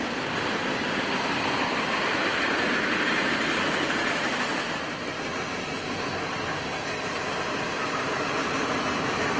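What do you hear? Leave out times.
Cars of a long mixed freight train rolling past on the track: steady steel-wheel-on-rail noise, shifting in level a few times.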